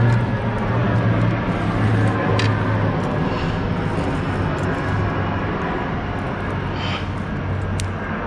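A steady low engine drone that slowly fades, with a few faint clicks.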